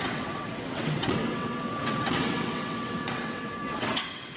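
C92K-series 2-ton CNC hydraulic die forging hammer striking a hot connecting-rod blank in its die: several sharp blows roughly a second apart, the strongest about a second in, some followed by a metallic ring lasting about a second. Steady machinery noise runs underneath.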